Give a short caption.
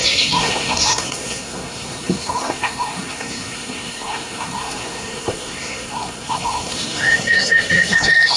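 Dawn bird chorus: many birds repeating short chirps, with fast high trills over them.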